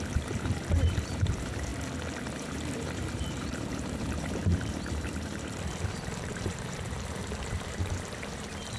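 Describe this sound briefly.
Fish curry simmering in its pot, a steady bubbling hiss.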